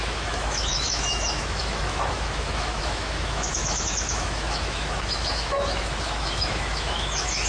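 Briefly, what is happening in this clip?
Steady rain with several birds singing.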